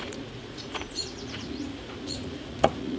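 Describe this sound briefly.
Birds chirping now and then over a steady low background noise, with scattered sharp crackles and clicks and a few louder single snaps.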